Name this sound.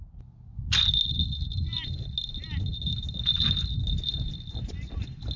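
wind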